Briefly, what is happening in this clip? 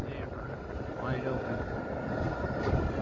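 Hauslane UC-PS18-30 range hood running on its highest speed, heard as a steady rush of exhaust air from the duct's outside wall vent. The rush swells as the microphone nears the vent.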